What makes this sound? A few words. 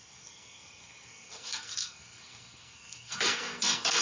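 impact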